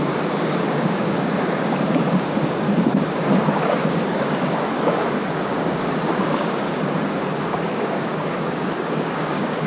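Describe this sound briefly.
Small sea waves breaking and washing onto the beach in a steady hiss, with a few brief, slightly louder moments.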